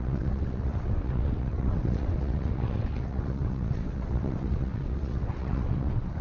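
Wind buffeting the microphone on open sea, with the wash of waves underneath; a steady, loud rumbling noise throughout.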